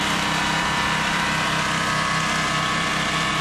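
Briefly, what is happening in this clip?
Grass chopper driven by a small 7 hp engine, running steadily while grass stalks are fed through its blades and chopped.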